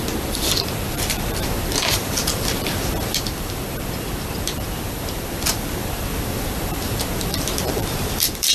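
A paper sticker being peeled from its backing and pressed onto an album page: scattered small crinkles and clicks of handled paper, with two louder clicks just before the end, after which the steady background hiss drops away.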